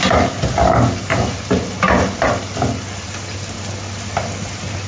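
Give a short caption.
A wooden spoon stirring onions simmering in a little water and oil in a stainless steel frying pan, with sharp knocks of the spoon against the pan and a soft sizzle.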